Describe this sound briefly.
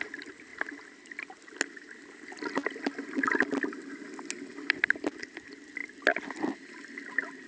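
Muffled underwater sound picked up by a submerged camera.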